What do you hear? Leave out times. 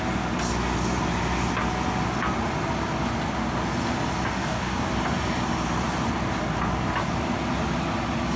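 JCB 3DX backhoe loader's diesel engine running steadily under load as the backhoe arm digs.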